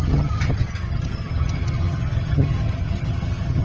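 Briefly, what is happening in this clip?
Chevrolet Corvette C4's V8 engine running at low speed as the car rolls slowly by: a steady, deep engine note.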